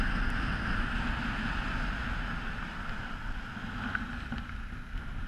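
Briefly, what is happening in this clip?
Volvo car being driven hard on a snowy road: engine and tyre noise mixed with wind rushing over the microphone.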